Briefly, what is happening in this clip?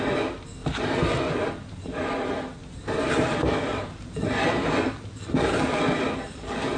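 Spatula folding chocolate sponge batter in a mixing bowl.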